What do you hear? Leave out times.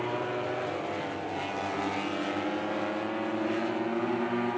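MotoGP racing motorcycles at high revs, a Yamaha YZR-M1 inline-four among them, the engine notes rising and falling over and over as the bikes accelerate and slow for corners. Several bikes are heard at once.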